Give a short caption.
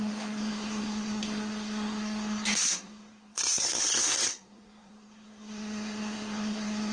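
A small motorised tool with a solid diamond bit runs steadily, grinding the glass wire channel of a crystal chandelier arm back round, with a scratchy grinding sound and scattered clicks.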